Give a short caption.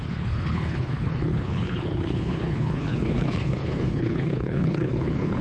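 Several dirt-bike engines running hard at once, their pitch rising and falling as the riders work the throttle, loud and without let-up.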